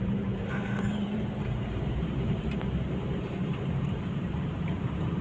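Steady low hum of a moving car heard from inside the cabin: engine and road noise while driving, with a faint click about three seconds in.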